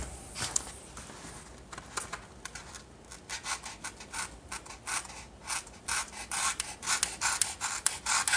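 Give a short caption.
Craft knife blade cutting and scraping along paper-faced foam board in rapid short strokes, a faint scratchy rasping that pauses briefly now and then, while wingtip end caps are trimmed flush with the wing.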